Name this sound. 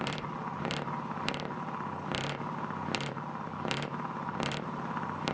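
truck engine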